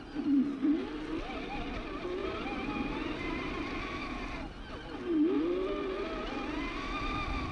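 Whine of an RC4WD Desert Runner 1/10 scale RC truck's electric motor and gears, rising and falling in pitch with the throttle. The pitch dips sharply and climbs again twice, about a second in and past the middle.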